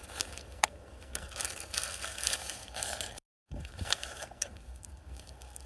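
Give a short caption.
Rustling and crinkling with scattered sharp clicks, as of things being handled, over a steady low hum.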